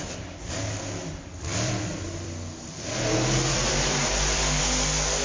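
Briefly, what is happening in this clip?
Monster truck's supercharged V8 revving hard in bursts.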